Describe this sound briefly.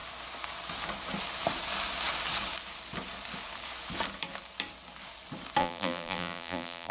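Chopped onions sizzling in a nonstick pan over low heat while a wooden spatula stirs them, with frequent knocks and scrapes of the spatula against the pan.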